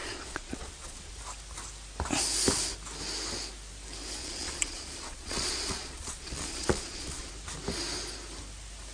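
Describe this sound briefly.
Table knife spreading margarine over slices of soft white bread: soft scraping and rubbing strokes with scattered sharp clicks of the knife and plate, at uneven intervals.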